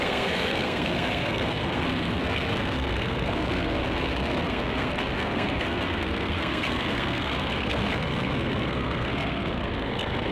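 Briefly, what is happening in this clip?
Freight train cars rolling past close by: a loud, steady noise of steel wheels running on the rails.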